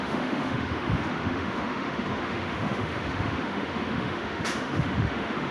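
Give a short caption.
Steady background hiss and rumble with scattered soft low bumps, and one faint sharp click late on.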